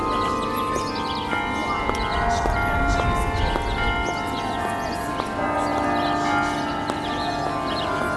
Peter and Paul Fortress, Saint-Petersburg, Russia - On the Peter and Paul Cathedral square
SPb Sound Map project
Recording from SPb Sound Museum collection
21 March 2015, 11:50